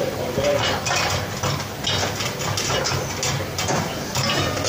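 Popcorn kernels popping in a pot on the stove: scattered, irregular pops, a couple each second.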